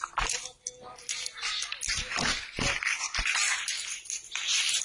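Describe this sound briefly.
Dry leaves and twigs crackling and rustling as they are disturbed, in an irregular string of short crunches.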